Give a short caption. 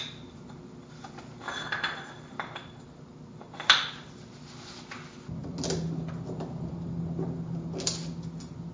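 Steel gears and shaft of an NP231 transfer case being handled and fitted together on a workbench.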